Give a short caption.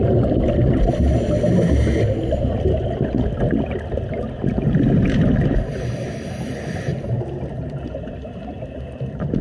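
Scuba diver breathing through a regulator underwater.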